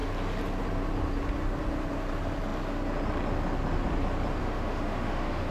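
A sportfishing boat's engine running steadily while the boat is underway: a steady hum under a rushing noise.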